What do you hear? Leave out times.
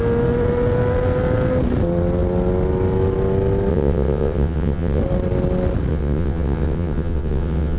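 Superbike's inline-four engine heard while riding. Its pitch climbs slowly under steady throttle and steps several times at gear changes.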